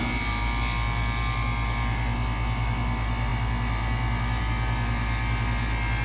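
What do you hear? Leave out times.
1994 Goodman 5-ton heat pump outdoor unit running after being powered up, its compressor giving a loud, steady electrical hum. The compressor, condemned as shorted, runs.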